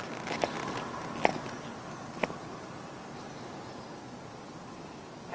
Donzenac, Corrèze, France - brame de chevreuil
Un jeune chevreuil, par son brame matinal, cherche à attirer dans le pré 4 chèvres qui hésitent à quitter le couvert.